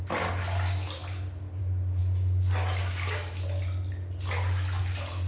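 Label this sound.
water splashing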